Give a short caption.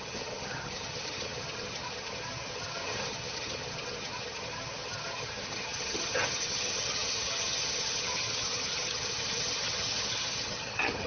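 Bacon strips sizzling in a hot frying pan, the hiss growing louder as they fry.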